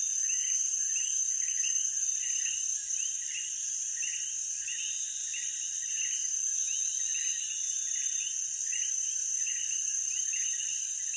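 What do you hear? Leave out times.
Insects chirping: a steady high-pitched trill.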